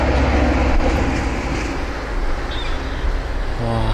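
Wind buffeting the microphone: a low rumble under a broad rushing hiss, strongest in the first second and then easing a little.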